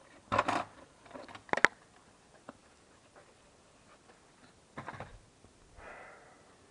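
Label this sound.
engine parts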